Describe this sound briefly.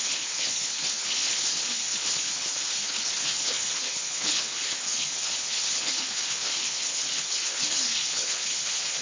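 Steam hissing steadily from a standing narrow gauge steam train.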